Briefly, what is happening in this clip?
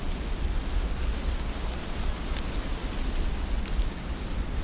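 Heavy rain falling steadily, with a low rumble underneath and a few sharp drop ticks.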